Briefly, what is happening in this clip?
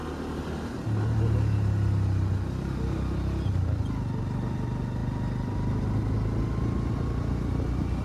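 Motorcycle engine running steadily while under way.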